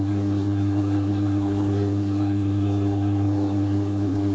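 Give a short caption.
Steady hum of an aquarium pump, with a faint wash of circulating water.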